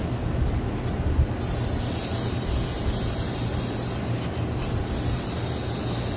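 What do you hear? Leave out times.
Badger Patriot 105 airbrush spraying clear varnish at about 13–14 PSI.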